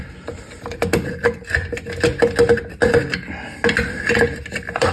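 Wooden fore-end of a Remington Model Four rifle being fitted over the recoil spring and action bars, its wood and the rifle's metal parts giving an irregular run of small clicks and knocks.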